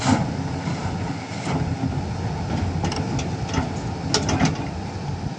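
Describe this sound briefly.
Excavator's diesel engine running steadily, with a few sharp knocks now and then.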